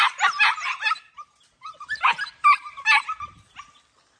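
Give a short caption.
A dog shut in a wire crate whining and crying in high notes that slide up and down.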